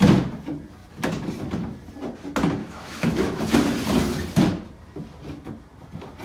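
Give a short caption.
Plastic snake tubs scraping and knocking as they are pulled off a stack and slid into the shelves of a Freedom Breeder FB1030 stainless steel reptile rack. The sounds come in irregular bursts, with a few sharp knocks.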